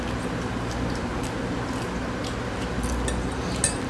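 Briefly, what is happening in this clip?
Spoons and forks clinking against plates as people eat noodles.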